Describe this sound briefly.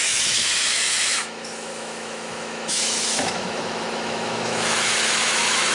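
Tormach PCNC 1100 CNC mill running with a steady hum under a loud hiss of air.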